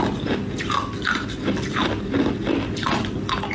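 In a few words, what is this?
ice chewing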